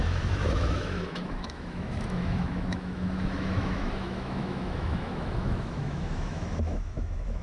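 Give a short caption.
A carbureted inline-four Suzuki Bandit 600 motorcycle engine runs while riding.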